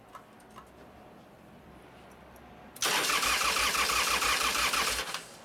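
Electric starter cranking a 1999 Harley-Davidson 80 ci Evolution V-twin for about two seconds without it catching, with a steady rhythm of compression pulses, after a few light clicks. The engine won't fire, which is taken for a lack of fuel or ignition.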